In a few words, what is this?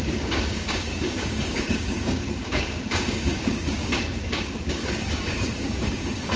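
passenger train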